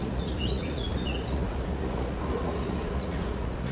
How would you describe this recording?
Sunny ambiance into the park, and a fast pace of trains passing in the station of Østerport.